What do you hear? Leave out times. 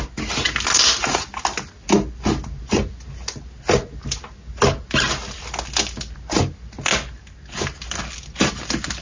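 Thick yellow jelly slime with snow mixed in being squished, stretched and pressed by hand, giving a run of irregular sticky crackles and small pops.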